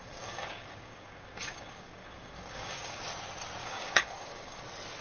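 Wooden spoon stirring a pot full of chopped raw spinach, the leaves rustling, with a few light knocks of the spoon against the metal pot; the sharpest knock comes about four seconds in.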